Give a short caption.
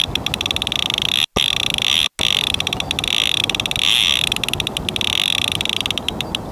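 Fishing reel's clutch ratcheting as a hooked barbel pulls line off against it.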